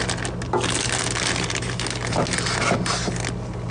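Plastic zip-top bag, with newspaper inside, crinkling and rustling in irregular bursts as garden soil is worked into it by hand. The crinkling eases off near the end.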